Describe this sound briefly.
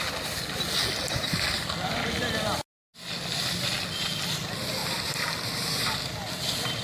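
Outdoor field-recording ambience: steady background noise with faint voices of people nearby.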